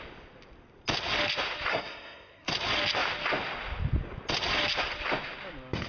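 FN SCAR rifle fired four times, about one and a half to two seconds apart, at a steady aimed pace. Each shot is followed by echoes rolling back for about a second.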